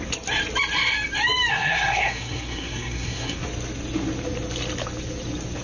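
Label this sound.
rooster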